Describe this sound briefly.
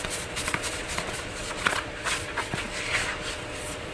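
Plastic spoon scraping and knocking against a plastic bowl while stirring and pressing a thick tempe bait dough: irregular clicks and scrapes.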